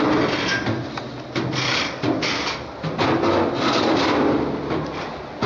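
Footsteps climbing a staircase: a series of uneven thumps and scuffs, several a few tenths of a second to about a second apart.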